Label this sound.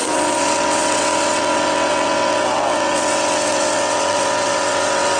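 spray nozzle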